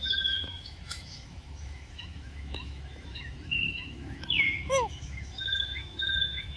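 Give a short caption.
Birds calling over and over with short, high, repeated chirps and whistles, several voices overlapping.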